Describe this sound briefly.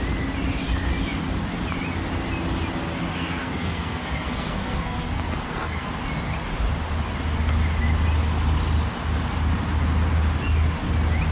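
Outdoor pondside ambience: small birds chirping now and then over a steady background hiss.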